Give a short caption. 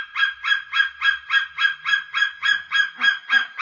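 Crested serpent eagle calling.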